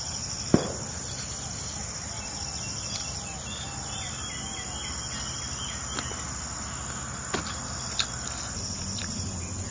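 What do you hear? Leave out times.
Insects buzzing steadily at a high pitch.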